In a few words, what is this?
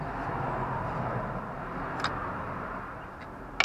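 hand tools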